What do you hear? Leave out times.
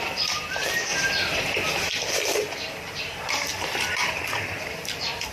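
Close-miked eating sounds.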